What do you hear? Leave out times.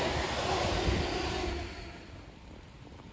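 A train running through at speed, hauling two new Merseyrail Class 777 electric units.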